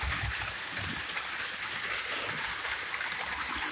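Model trains running on the layout's track: a faint, steady whirr with scattered light clicks of the wheels and a low rumble underneath.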